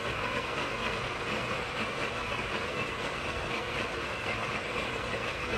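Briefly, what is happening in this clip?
Chase Pro dog slatmill running under a dog at a sprint: a steady clattering rattle of its plastic slats rolling on stainless steel bearings, with the paws pounding on the slats.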